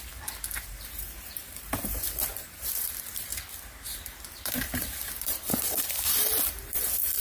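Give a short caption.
Scattered snaps and crackles of Japanese angelica tree shoots (dureup) being broken off their thorny stems by hand, with dry branches rustling.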